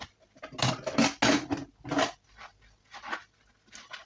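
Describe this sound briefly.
Metal cutlery clinking and knocking against a stainless steel sink as spoons and knives are scrubbed by hand, with a few short spells of splashing water.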